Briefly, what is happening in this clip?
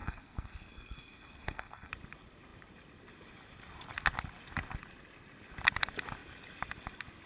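Kayak paddling in shallow river water.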